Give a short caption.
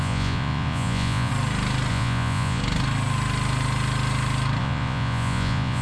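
AGT QH12R mini excavator's small engine running steadily as the machine is operated.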